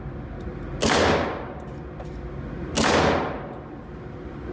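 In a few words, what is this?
rifle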